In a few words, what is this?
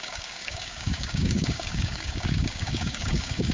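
water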